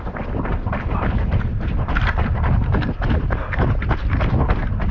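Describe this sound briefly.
A person moving fast on foot through scrub: rapid scuffs, thumps of footfalls and brush crashing, over a heavy rumble of the microphone being jostled and buffeted.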